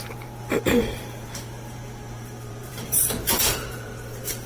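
A wire bird cage's door and a feeding cup being handled: a few light clicks, then a short clatter about three seconds in.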